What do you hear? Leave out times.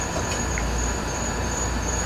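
Crickets chirping in a steady, high, continuous trill over a low hum, with a few faint clicks from handling.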